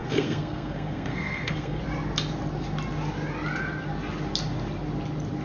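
Rice and dal being squished and mixed by hand on a steel plate, with a few sharp wet clicks. A steady low hum runs underneath.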